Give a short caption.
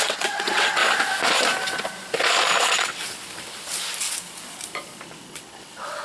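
Clinks and knocks of metal hardware and tools being handled on a wooden workbench.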